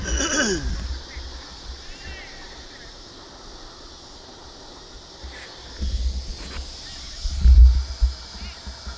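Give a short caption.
A steady, high-pitched insect chorus, with a few low thumps and rumbles on the microphone.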